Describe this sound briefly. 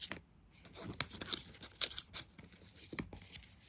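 Paper and cardboard packaging from a phone box being handled and torn: irregular short rustles, scrapes and tearing sounds with sharp clicks, as a coiled charging cable in its paper wrap and paper inserts are lifted out.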